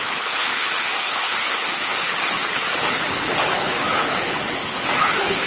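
Colliery steam winding engine hissing steadily as steam is let into it to set it working.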